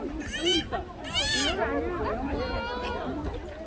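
Indistinct chatter of people talking nearby, several voices overlapping. A couple of louder, higher-pitched voices stand out at about half a second and around one and a half seconds in.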